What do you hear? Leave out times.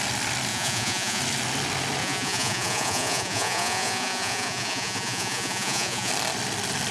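Demolition derby car engines running loud and unmuffled, revving up and down several times over a steady din of other engines.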